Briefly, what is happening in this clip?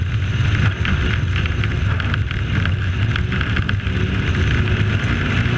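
Race pickup truck's engine running hard on a dirt oval, the revs rising and falling as it drives through and out of the turns.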